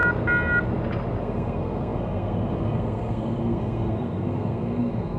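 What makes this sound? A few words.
crossing bell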